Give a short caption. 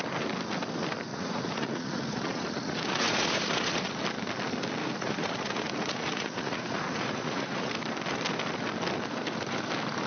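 Motorcycle engines running as a group of bikes rides along, under heavy wind buffeting on the microphone that comes in stronger gusts of hiss now and then.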